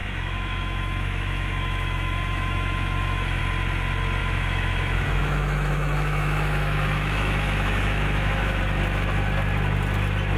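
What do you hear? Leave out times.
Claas Arion 550 tractor's four-cylinder diesel engine running under load while ploughing.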